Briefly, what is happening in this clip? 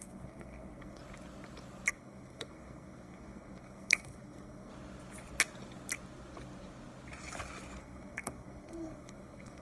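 Crisp mixed starch chunks (cornstarch and wheat starch) being bitten and chewed.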